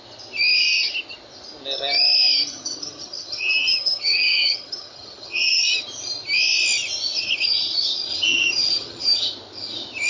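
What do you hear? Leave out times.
Songbird nestlings begging to be hand-fed.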